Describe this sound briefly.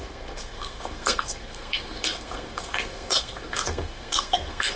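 A man chewing a mouthful of soft steamed bun (hoppang).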